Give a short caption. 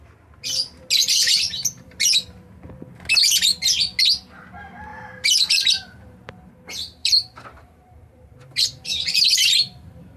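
Lovebirds calling.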